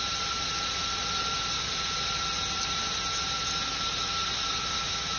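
A steady mechanical hum with a constant high whine through it, running unchanged.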